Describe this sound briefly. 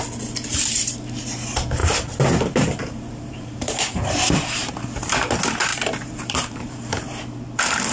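Hard plastic toy playset pieces being handled, knocked together and set down.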